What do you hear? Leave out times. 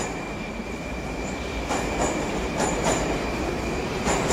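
A Moskva metro train pulling away from the platform. A steady high whine sounds as it starts moving, and the wheels clack over the rail joints faster and louder as it gathers speed.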